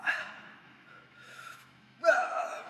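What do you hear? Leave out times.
A man breathing hard from weightlifting exertion: several sharp gasping breaths.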